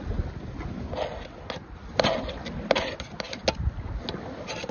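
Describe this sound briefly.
A spoon scraping and clinking against a metal plate as diced tomatoes are pushed off it into a cooking pot.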